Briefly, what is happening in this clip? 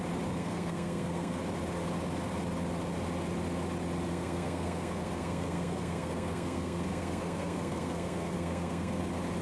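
Cessna 150's Continental O-200 four-cylinder engine and propeller running steadily in flight, heard from inside the cabin as a loud, even drone.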